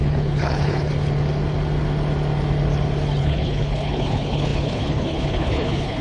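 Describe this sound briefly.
A vehicle's engine running steadily under way, with wind noise.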